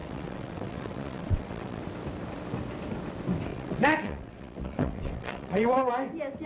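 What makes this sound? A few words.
shouting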